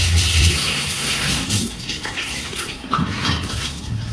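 Warm water running from a tap into a sink as a microfiber makeup-eraser towel is wetted under it. The flow dies down about one and a half seconds in, leaving a few splashes and drips.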